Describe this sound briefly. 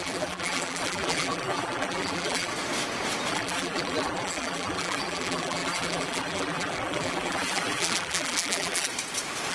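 Loud, steady sugar-mill machinery noise.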